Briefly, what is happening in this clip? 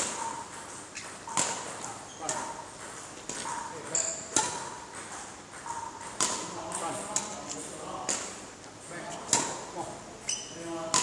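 A badminton footwork drill on a tiled court.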